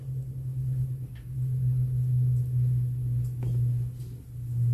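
A steady low hum whose loudness swells and fades, with a few faint clicks over it.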